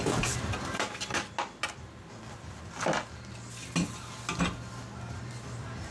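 Hard clicks and knocks of a floor shifter assembly being handled, turned over and set down on a newspaper-covered workbench, with a faint steady low hum underneath.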